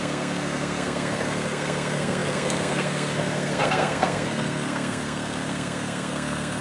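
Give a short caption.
Yuchai YC15-7 mini excavator's diesel engine running steadily while the machine digs.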